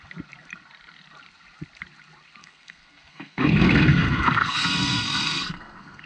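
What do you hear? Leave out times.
Scuba diver breathing through a regulator underwater.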